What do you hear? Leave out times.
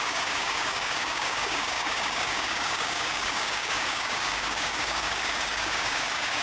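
Small waterfall and stream, water rushing steadily over rocks.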